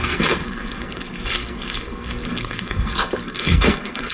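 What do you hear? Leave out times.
Gloved hands working a new rubber CV boot over the grease-packed joint of a 2019 Chevrolet Spark CV axle. Irregular rubbing and handling noises with scattered sharp clicks and knocks.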